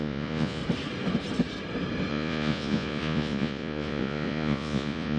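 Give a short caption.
Freight train of rail tank wagons rolling past close by.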